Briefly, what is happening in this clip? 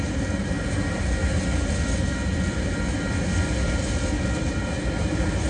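Container freight train wagons rolling past at a level crossing: a loud, steady rumble and clatter of steel wheels on rail.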